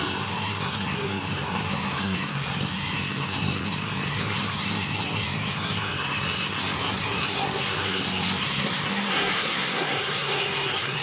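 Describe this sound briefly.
John Deere 5045D tractor's three-cylinder diesel engine running steadily under load as its steel cage wheels churn through a flooded paddy field, with the splash and slosh of mud and water. The engine note dips briefly now and then.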